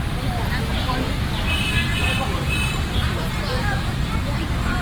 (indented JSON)
{
  "title": "文昌公園, East Dist., Chiayi City - in the Park",
  "date": "2017-04-18 09:53:00",
  "description": "in the Park, Traffic sound, Bird sound, The voice of the market",
  "latitude": "23.48",
  "longitude": "120.46",
  "altitude": "42",
  "timezone": "Asia/Taipei"
}